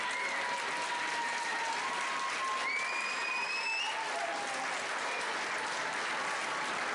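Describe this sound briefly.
Audience applauding steadily and loudly, with a few voices calling out over it.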